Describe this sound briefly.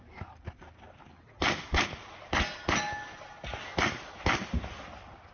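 Rapid gunshots fired in quick pairs and strings during a practical shooting stage, with short pauses while the shooter moves between positions. A brief metallic ring follows a couple of the shots, typical of a steel target being hit.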